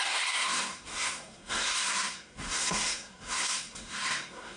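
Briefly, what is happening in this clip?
A drill with a paddle mixer churning epoxy grout in a bucket.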